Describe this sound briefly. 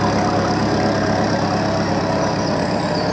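Narrowboat's diesel engine running steadily at low revs, a low hum with a fast even beat.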